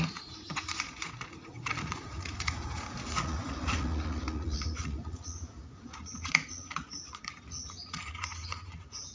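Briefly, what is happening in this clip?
Thin printed card being folded and worked by hand: irregular paper crinkles, rustles and small clicks.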